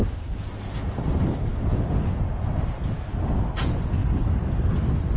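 Steady road and engine rumble inside a moving car's cabin, with a single sharp click about four seconds in.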